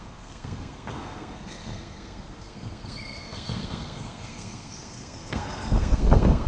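Basketball bouncing on a wooden gym floor, with short high squeaks of sneakers and an echo from the hall. About five and a half seconds in, much louder, closer knocks and noise begin.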